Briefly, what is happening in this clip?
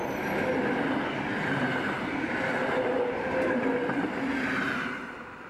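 Electric multiple unit trains of Warsaw's SKM rolling past one after another.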